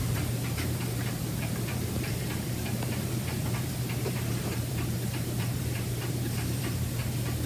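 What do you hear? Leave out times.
Antique German pendulum wall clock ticking faintly and steadily: its escapement is running. The ticking sits over a low steady hum.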